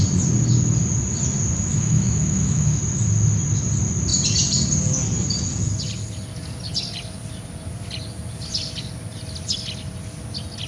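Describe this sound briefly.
Nature ambience: short bird chirps scattered throughout.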